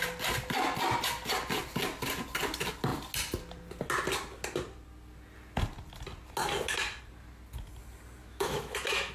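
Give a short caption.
A metal spoon scraping and clicking against a wire-mesh sieve as cooked potato is pushed through it into a stainless steel bowl.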